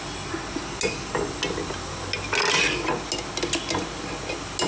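Metal spoon clinking and scraping against a glass jar while scooping out its contents: a string of sharp, irregular clinks, with a short scrape about two and a half seconds in.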